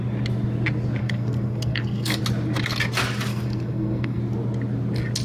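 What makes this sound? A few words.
coins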